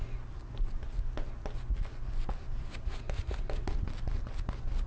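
Shaving brush working lather onto the neck: scattered soft clicks and rustles of the bristles over a steady low hum.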